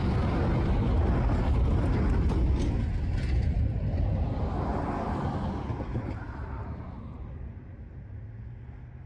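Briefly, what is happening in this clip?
A short freight train hauled by four GE Evolution-series diesel locomotives passing close by.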